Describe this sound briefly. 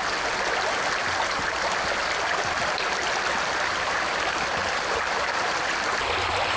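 Steady rushing noise with a few faint clicks and taps scattered through it.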